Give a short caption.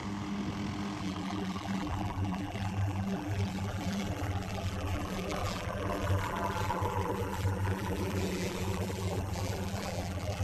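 MD 530G light helicopter flying low over the water.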